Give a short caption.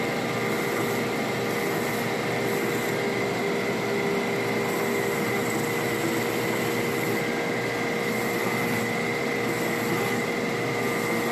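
Stroke sander running, its long abrasive belt sanding a wooden autoharp panel pressed down with a hand block: a steady, loud machine noise with a constant hum and a higher whine.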